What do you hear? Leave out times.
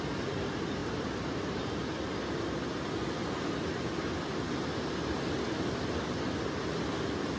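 A long rake of empty sugarcane bins rolling slowly along the cane tramway, a steady even noise with no distinct clanks or squeals.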